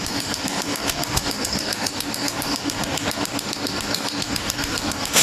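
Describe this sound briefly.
Pulsed laser welding machine firing a fast, even train of snapping ticks in two long runs, each ending with a brief rush of noise, over a steady machine hum.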